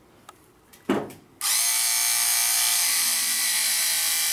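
WBT-1 cordless electric scissors switched on about one and a half seconds in. The motor then runs steadily with a high whine, cutting through a rubber sheet about 3 mm thick.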